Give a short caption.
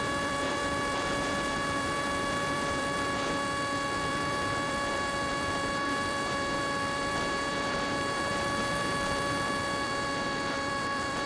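Drifter ultralight aircraft's engine and propeller running steadily at high power in flight, with wind rush over the open cockpit.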